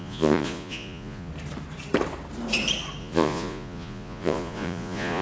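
A tennis rally on a hard court: about six sharp racket strikes on the ball, opening with a serve, with shoe squeaks between shots. Crowd noise rises near the end.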